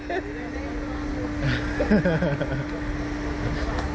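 Steady mechanical hum over a low rumble from the slingshot ride's machinery. Short nervous vocal sounds come from the riders at the start and again about two seconds in.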